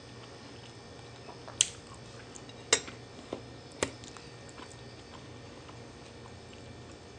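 Metal fork clinking sharply against a plate three times, about a second apart, as it cuts into and spears ravioli, with a fainter tap between and quiet chewing.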